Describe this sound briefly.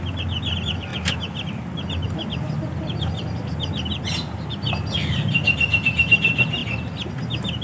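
A brood of baby chicks peeping continuously: many rapid, short, high-pitched chirps overlapping, with a low steady hum underneath.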